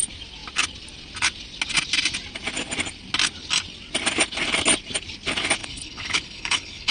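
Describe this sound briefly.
Irregular metallic clinks and taps of bolts, tools and cast-aluminium crankcase parts being handled and fitted while a Yamaha 40 hp outboard powerhead is assembled.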